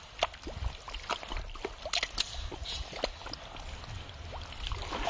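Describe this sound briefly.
Wet mud squelching and water sloshing, with scattered splashes and sharp clicks, as hands and fish move in sticky mud and a basin of muddy water.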